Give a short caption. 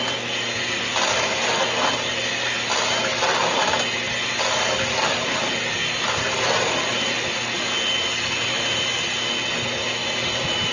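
Electric hand mixer running steadily, its beaters whirring through a liquid egg-and-milk custard mixture in a stainless steel pot.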